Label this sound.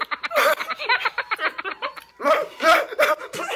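laughter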